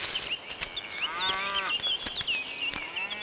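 Cattle mooing twice: a longer call and then a shorter one, each rising and falling in pitch. High bird chirps go on throughout.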